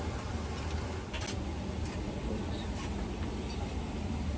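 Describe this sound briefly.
Steady rushing hum of an airliner cabin's air conditioning at the gate, with a few light clicks from handling the seat and its controls.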